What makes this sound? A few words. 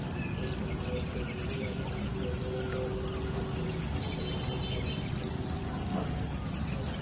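birds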